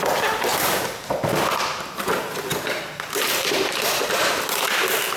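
Irregular rustling and crinkling of plastic toy packaging being handled as an action figure is unpacked, with light taps and clicks and a sharper knock near the end.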